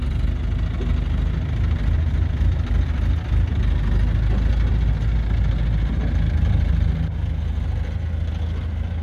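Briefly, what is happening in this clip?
Diesel engines of a Swaraj 735 FE tractor stuck in mud and an ACE 12XW hydra crane, running with a steady low rumble.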